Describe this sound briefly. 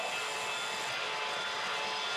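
O-gauge model trains running on three-rail track.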